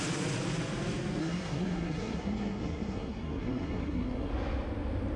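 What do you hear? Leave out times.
Twin-engine jet airliner on final approach: a loud, steady rushing engine drone with a hollow sweeping tone over it that dips and rises again.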